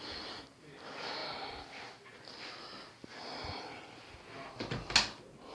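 A person's breathing close to the microphone, a string of hoarse breaths about a second apart. A sharp handling knock on the phone comes about five seconds in.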